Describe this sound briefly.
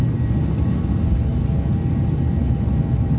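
Boeing 737-800's CFM56 jet engines at takeoff power, heard from inside the cabin: a loud, steady rumble with a thin steady whine over it, through the takeoff roll and lift-off.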